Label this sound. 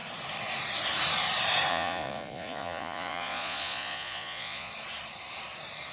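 model jet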